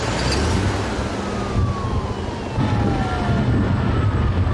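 Emergency vehicle siren wailing, its pitch gliding slowly downward, over a heavy engine and road rumble. A little under three seconds in the sound steps up and a second downward wail begins.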